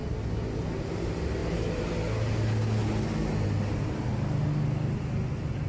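Low rumbling background noise with a faint hum, a little louder in the middle.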